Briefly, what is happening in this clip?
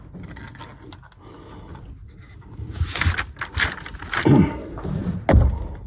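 Handling noise.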